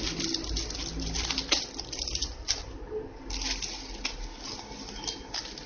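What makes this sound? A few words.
plastic bag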